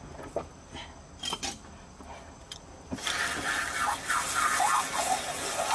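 A few faint clicks and taps, then about halfway through a garden hose starts spraying with a sudden, steady hiss as water rinses a freshly gutted squirrel.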